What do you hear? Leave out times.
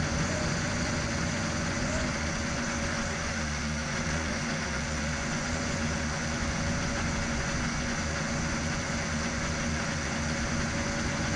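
Latrax Alias quadcopter's electric motors and propellers running steadily in flight, heard up close from a camera on the drone: a loud, even buzzing hum whose pitch wavers slightly.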